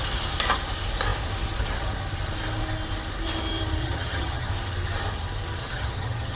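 Chicken pieces frying and sizzling in a metal kadhai as they are stirred with a steel spoon, with scrapes and clinks of the spoon against the pan; a sharp clink about half a second in is the loudest.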